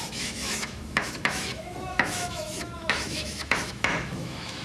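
Chalk writing on a blackboard: a series of short scratching strokes, with a brief squeak a little over two seconds in.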